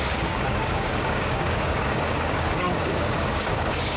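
Heavy diesel engine of an old concrete mixer truck running as the truck moves slowly forward.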